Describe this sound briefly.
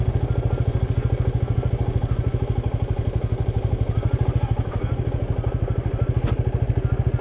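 Royal Enfield Meteor 350's single-cylinder engine running steadily under way on a dirt track, with an even rapid beat.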